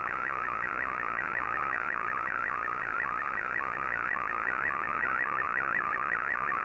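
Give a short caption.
Shortwave digital-mode picture transmission in MFSK64, received on an Icom IC-R8600: a continuous, fast, dense warbling tone over radio hiss as image data is sent line by line. It swells slightly in loudness a couple of times, with shortwave fading.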